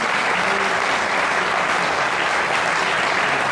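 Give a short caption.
Audience applauding steadily, a dense even clapping from a full hall.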